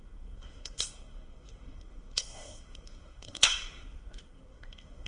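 An aluminium drink can being opened. A sharp pop of the ring-pull comes a little past three seconds in with a brief fizzing hiss after it, preceded by a fainter click and a short rustle of handling.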